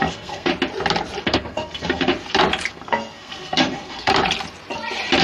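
Wooden spoon stirring boiled chickpeas in a large aluminium pot, with irregular knocks and scrapes against the pot, several a second.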